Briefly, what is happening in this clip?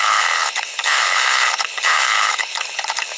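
Sewing machine stitching a pocket onto a cotton lining in short spurts with brief pauses, stopping and starting as the stitching line turns up and down along the pocket dividers.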